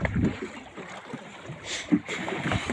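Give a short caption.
Water sloshing and splashing against the side of a small boat.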